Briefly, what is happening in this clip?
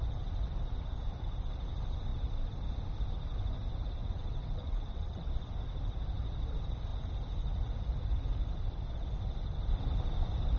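Night insects chirping steadily in a continuous high-pitched chorus, over a low, even rumble of background noise.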